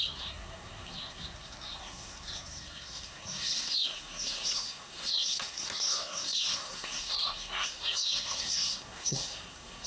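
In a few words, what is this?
bird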